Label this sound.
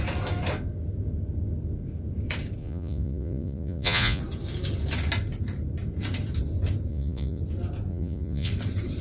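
receipt printer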